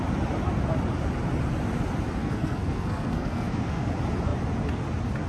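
Steady outdoor city street noise: an even low rumble of traffic and air with no single event standing out.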